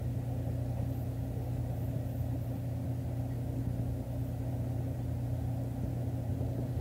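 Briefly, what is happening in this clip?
Low steady hum with faint background hiss: room tone.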